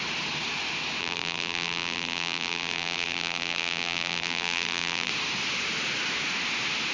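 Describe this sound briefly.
Stone-crushing plant running: a steady, loud mechanical din from the crushers, conveyors and falling aggregate, with no distinct beats or pauses.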